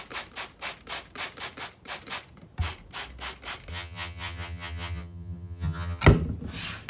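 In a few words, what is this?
spray bottle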